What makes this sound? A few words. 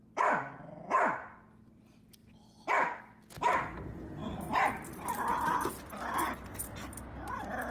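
dog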